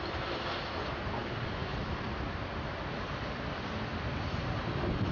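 Steady low rumble of heavy diesel machinery on a construction site, with a continuous noisy hiss over it and no distinct knocks or changes.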